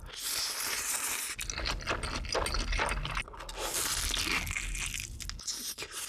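Close-miked eating sounds: slurping black bean ramyeon noodles, then biting into and chewing cheese-sauce-dipped chicken.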